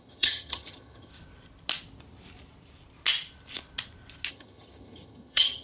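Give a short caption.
Restored antique Bulldog pocket revolver's mechanism being worked by hand.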